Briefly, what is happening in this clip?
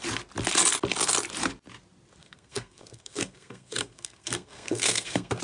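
Hands poking, squeezing and kneading slime.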